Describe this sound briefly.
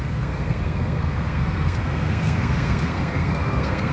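City street traffic with a steady low rumble.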